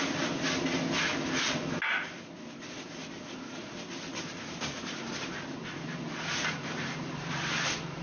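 Paintbrush swishing varnish onto pine bed-frame rails, about three quick strokes a second at first, then slower, softer strokes. A single sharp clink about two seconds in is the loudest sound.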